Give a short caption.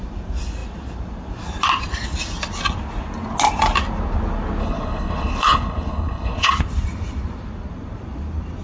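Handling of a hinged wooden tortilla press: scattered sharp wooden knocks and clicks as its two boards are opened and closed. The knocks come singly.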